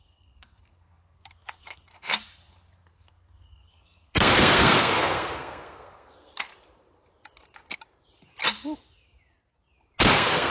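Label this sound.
shotgun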